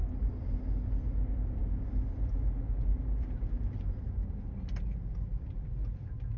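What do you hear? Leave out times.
Road noise inside the cabin of a Mitsubishi Pajero running on Goodyear Wrangler AT/SA+ 265/70R16 all-terrain tyres, heard as a steady low rumble of tyres on asphalt under the 3.5 V6 engine; the owner calls it very quiet.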